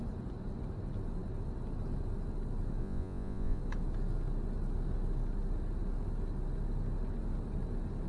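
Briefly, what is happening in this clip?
Steady road and engine noise inside a moving car's cabin: a low rumble that swells and eases a little with the bends in the road. A faint, steady high-pitched tone runs through it.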